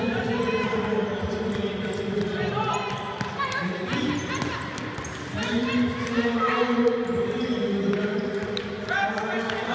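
A basketball bouncing on a gym floor with many short knocks, among overlapping voices that echo in a large hall.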